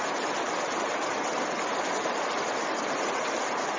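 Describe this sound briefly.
Mountain stream rushing over boulders: a steady, unbroken rush of white water.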